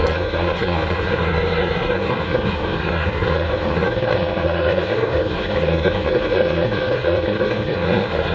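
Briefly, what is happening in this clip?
Bobcat 2410 loader's engine running steadily at road speed, heard from the operator's seat.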